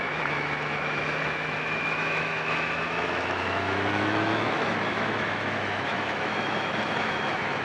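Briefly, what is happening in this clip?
Motorcycle riding at road speed, heard from on the bike: the engine running under heavy wind rush, its pitch stepping and gliding up and down a few times through the bends.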